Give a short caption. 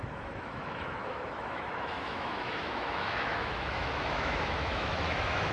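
Jet airliner engine noise.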